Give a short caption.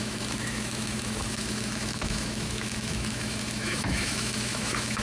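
Grilled Reuben sandwiches sizzling gently in a nonstick frying pan, a quiet steady hiss with small scattered crackles over a faint hum.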